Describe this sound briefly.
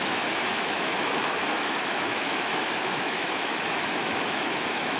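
Steady rushing noise of small waves breaking and washing on a sandy shore.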